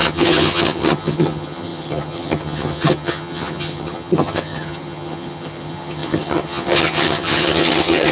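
Handling noise from a cable being worked through an opening in a car's plastic dashboard trim: a flurry of rustling and clicking at the start, a few single knocks, then another flurry near the end.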